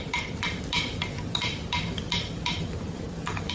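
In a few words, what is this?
spoon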